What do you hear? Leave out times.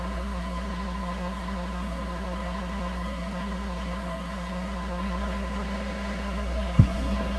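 Steady electrical mains hum from the sound system.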